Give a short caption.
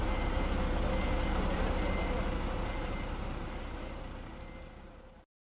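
Heavy truck diesel engines running steadily.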